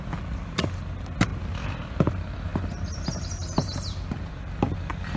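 Footsteps knocking on wooden steps as a hiker walks down them, roughly one step every two-thirds of a second. Under them runs the steady hum of a lawn mower cutting grass in the background, and a bird sings a short run of high notes about three seconds in.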